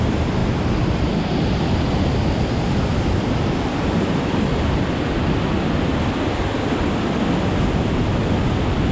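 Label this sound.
waterfall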